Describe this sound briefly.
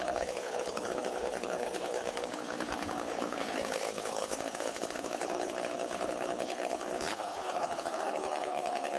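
Freshly ported and rebuilt McCulloch Super Pro 70 two-stroke chainsaw, with no bar or chain fitted, running continuously.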